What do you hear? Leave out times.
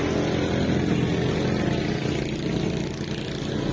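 A motor vehicle engine running steadily nearby.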